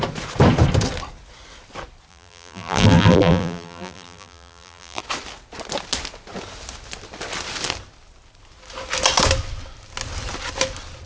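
Sawn rounds of dry log tossed onto a truck's flatbed, landing with heavy thunks every few seconds, the loudest about two and a half seconds in, with shuffling and handling noise between.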